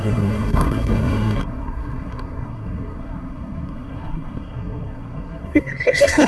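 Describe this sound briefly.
Motorcycle riding at highway speed: a steady engine drone with road and wind noise.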